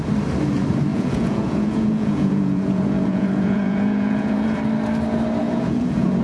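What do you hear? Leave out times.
Subaru Impreza STI's 2.5-litre turbocharged flat-four, fitted with a Milltek exhaust, heard from inside the cabin under hard acceleration. Its pitch repeatedly climbs through the revs and drops back at each gear change or lift.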